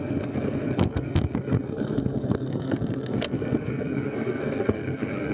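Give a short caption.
Mountain bike rolling along a dirt trail, heard from a camera mounted on the bike: a steady rumble of tyres and frame vibration with some wind noise, broken by many sharp rattles and knocks over bumps. A high buzz comes and goes several times.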